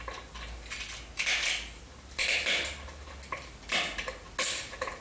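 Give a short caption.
Pressure flaking a glass arrowhead against a small wooden anvil: a hand-held pressure tool bites the glass edge with short scrapes and clicks as small flakes come away, about seven strokes at irregular intervals.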